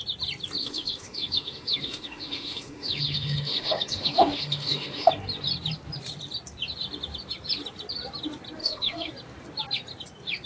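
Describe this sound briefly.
Chicks peeping faintly, a rapid stream of high cheeps, with a few short, lower clucks from the hen brooding them.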